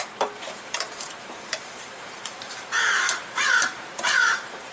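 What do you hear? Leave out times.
Scattered sharp metallic clicks from circlip pliers and a wheel-bearing circlip being worked into the groove of a VW G60 Corrado spindle.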